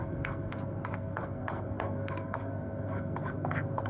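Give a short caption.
Metal spoon clicking and tapping against a plastic cup and a plastic bowl while it scoops dark catfish feed pellets and shakes them out into the bowl.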